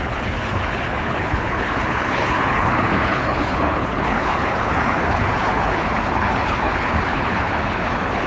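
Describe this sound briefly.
Steady outdoor wash of wind and water.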